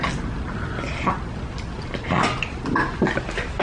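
Toddler coughing and gagging in a run of short, scattered bursts while choking on a piece of food.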